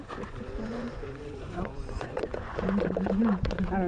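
Indistinct voices of several people talking quietly among themselves outdoors, with a drawn-out low voice about three seconds in. Scattered clicks and rustles of handling close to the microphone.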